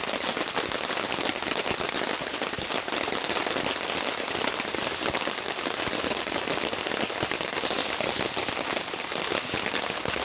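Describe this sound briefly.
Sudden heavy downpour falling on a camping tarp overhead: a dense, steady hiss of rain with scattered sharp drop hits.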